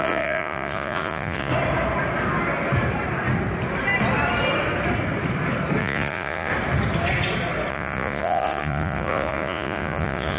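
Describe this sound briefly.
A basketball bouncing on a hardwood gym floor during play, with many spectators talking around the court in a large, echoing gym.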